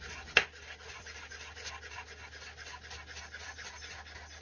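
Chef's knife dicing raw potato on a wooden cutting board: fast, light, even taps of the blade on the board, with one louder knock just over half a second in.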